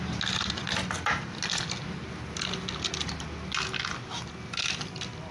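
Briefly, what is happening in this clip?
Cats eating dry kibble from small plastic bowls.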